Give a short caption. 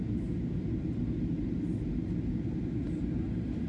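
Airliner cabin noise on approach: jet engines and rushing air heard from inside the cabin, a steady low hum that does not change.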